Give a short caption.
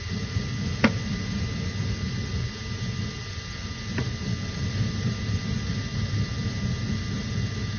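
Small electric DC motor of a homemade miniature concrete mixer running steadily with a low whirring hum.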